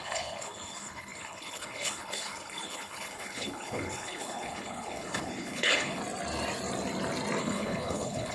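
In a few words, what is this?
simmering curry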